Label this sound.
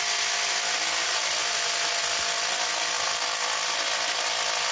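impact driver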